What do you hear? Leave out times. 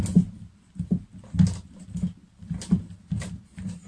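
Small hard speargun parts.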